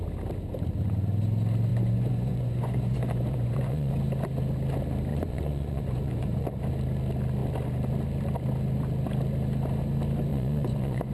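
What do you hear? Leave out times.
Loud ATV engine running under way at a fairly steady pitch.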